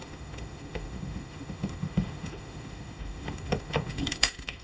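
Light clicks and taps of small metal and plastic parts being handled on a camcorder tape-drive chassis. They come more often near the end, with one sharper click among them.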